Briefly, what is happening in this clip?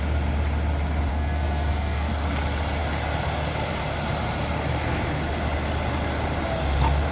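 Diesel engine of a Komatsu tracked hydraulic excavator running steadily, a low drone.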